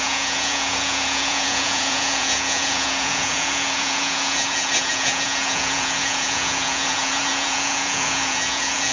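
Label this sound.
hair dryer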